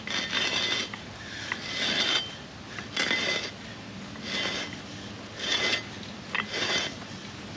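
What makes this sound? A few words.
ground screw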